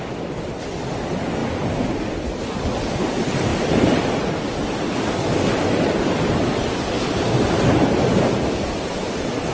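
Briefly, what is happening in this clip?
Ocean surf: waves breaking and washing in.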